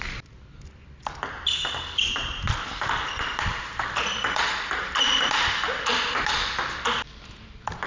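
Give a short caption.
Table tennis rally.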